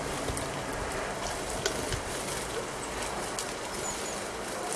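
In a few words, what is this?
tit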